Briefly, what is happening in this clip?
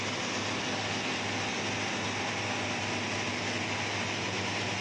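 Heavy diesel engine of a loaded logging vehicle running steadily as it travels, a constant low drone with a rough noisy spread above it.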